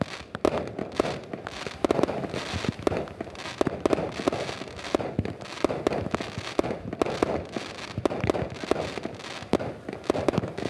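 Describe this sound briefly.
Fireworks display.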